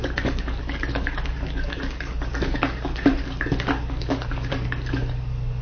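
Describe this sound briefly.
A plastic bottle of Meguiar's Ultimate Polish being shaken hard.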